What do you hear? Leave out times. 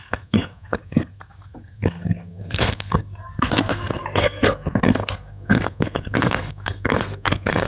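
Close-miked biting and chewing of a brittle white chalk-like stick.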